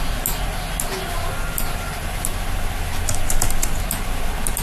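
Computer keyboard keys and mouse buttons clicking, with light scattered clicks and a quick run of them about three and a half seconds in, over a low steady hum.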